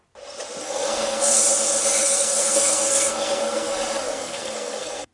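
Delta bench grinder running with a steady motor hum while the end of a steel rod is ground to a bevel: from about one and a half seconds in, metal against the wheel gives a loud hiss for about two seconds, then the motor runs on alone until the sound cuts off suddenly.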